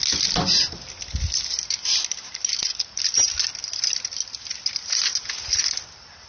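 Keys jangling, with sharp metal clicks and rattles (the loudest about half a second in) as a pop-up camper's storage compartment door is shut and locked with its key latch. A brief voice near the end.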